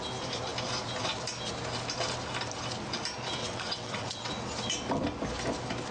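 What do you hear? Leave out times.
Light metallic clinks and taps, irregular throughout, as a steel brake caliper bracket is worked into place over the rotor onto the hub. A steady low hum runs underneath.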